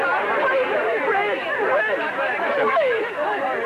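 Several voices talking over one another at once: steady, unintelligible chatter with no single clear speaker.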